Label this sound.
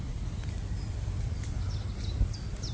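bird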